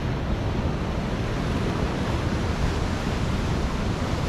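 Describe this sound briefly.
Surf breaking on rocks and washing into a gully, a steady rushing noise, with wind rumbling on the microphone.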